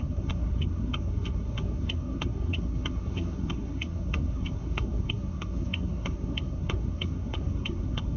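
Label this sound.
turn signal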